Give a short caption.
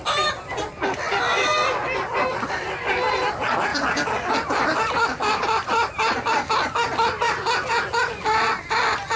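A flock of desi chickens clucking and calling without pause, many birds overlapping.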